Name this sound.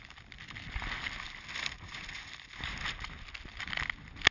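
wind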